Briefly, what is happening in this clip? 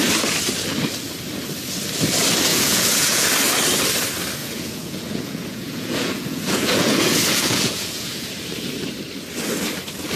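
Skiers carving past on a ski slope: each pass is a swelling, fading hiss of edges scraping snow.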